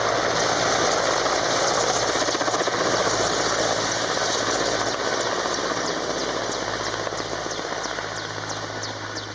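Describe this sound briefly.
Mil Mi-17 military transport helicopter flying past: its turboshaft engines and main rotor, with a thin turbine whine and a steady rotor beat.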